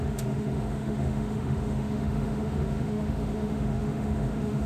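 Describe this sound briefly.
A steady mechanical hum, like a running appliance, holding a constant low drone with several fixed tones and no change in pitch or level.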